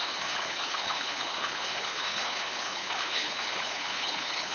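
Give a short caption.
Steady cabin noise of a Boeing 777-200 airliner in cruise: an even rush of airflow and engine noise with faint steady high-pitched whines.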